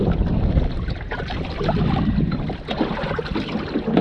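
Wind buffeting the microphone and water slapping around a small boat drifting at sea. Two sharp knocks come near the end.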